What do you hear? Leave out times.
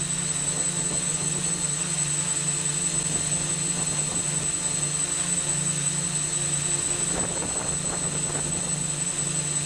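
Eight 880kv brushless motors turning 10x4.7 slow-fly propellers on a 3D-printed octocopter in steady flight, heard from the camera on board: an even low propeller hum with a steady high whine above it.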